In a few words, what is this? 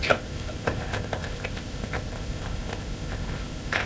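wire handling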